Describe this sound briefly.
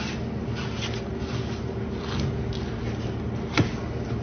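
Butcher's boning knife trimming a beef bottom round on a cutting board: soft cutting and handling of the meat, with a few short sharp knocks, over a steady low hum.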